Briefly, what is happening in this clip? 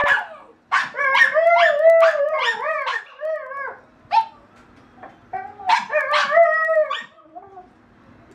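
A dog howling in several long, wavering bouts of high-pitched yowls, broken by short yips.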